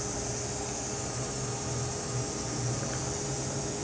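Steady hiss with a low, even hum from a speaker driven by a switched-on amplifier and PT2399 echo mixer circuit with no input, the microphone not yet switched on. The circuit is known to put out some noise, made worse here by the microphone sitting close to the speaker.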